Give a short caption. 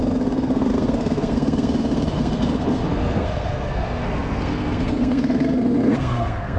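Yamaha YZ125 two-stroke dirt bike engine revving up and falling back again and again as it accelerates and shifts.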